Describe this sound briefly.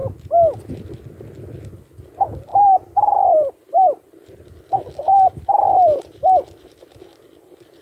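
Spotted dove cooing: four phrases of about four notes each.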